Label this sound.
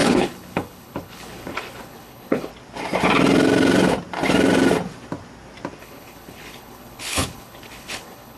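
electric screwdriver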